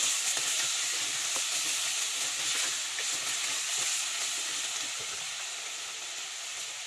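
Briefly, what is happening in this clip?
Pork belly sizzling steadily in a clay pot as its sauce cooks down, with a few sharp clicks and scrapes from a wooden spatula against the pot.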